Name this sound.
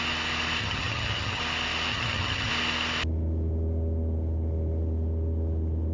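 aircraft engine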